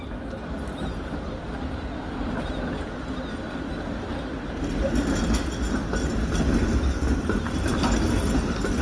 Buitenhof, Den Haag, Nederland - Het Buitenhof, The Hague
General atmosphere, traffic, seagulls and pedestrians on Het Buitenhof in The Hague. Recorded March 4th 2014. Recorded with a Zoom H2 with additional Sound Professionals SP-TFB-2 binaural microphones.
The Hague, The Netherlands, 4 March 2014, ~16:00